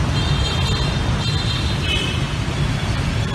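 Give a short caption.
Steady low rumble of city traffic with several short vehicle horn honks.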